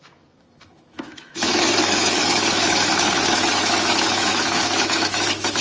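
Banknote counting machine running, feeding a stack of 50-euro notes through with a steady whir over a constant low hum. It starts about one and a half seconds in, after a few light ticks of the notes being handled.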